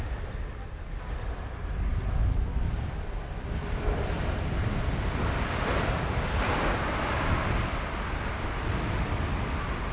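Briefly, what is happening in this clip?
Boeing 747-400 freighter's four GE CF6-80C2 turbofans during the landing rollout, a loud rushing jet roar over a deep rumble.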